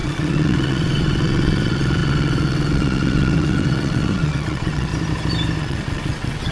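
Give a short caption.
Motorcycle engine running at low revs while the bike is ridden slowly, its note rising and falling gently.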